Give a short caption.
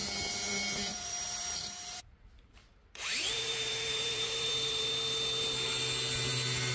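DeWalt angle grinder with a thin cut-off disc cutting through a steel flat bar: a steady motor whine over a hiss.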